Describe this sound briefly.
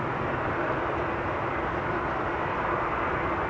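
Douglas DC-8-72's four CFM56 turbofan engines running at taxi power: a steady jet whine over a rumble.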